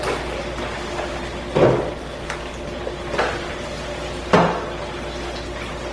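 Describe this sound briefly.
A metal spoon stirring potato salad in a plastic mixing bowl, with scattered knocks and clatters against the bowl and counter.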